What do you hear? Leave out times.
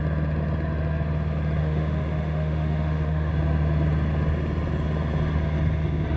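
Kubota DC-70 Plus combine harvester running steadily while harvesting rice: the drone of its diesel engine with the threshing machinery.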